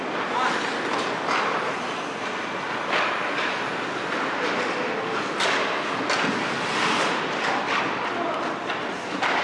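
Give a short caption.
Ice hockey practice: steady scraping of skates on ice, with frequent sharp clacks of sticks and pucks and players' voices mixed in.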